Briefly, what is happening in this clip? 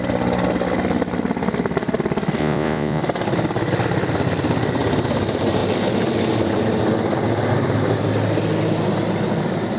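Large firefighting helicopter with a water bucket slung beneath, flying low overhead.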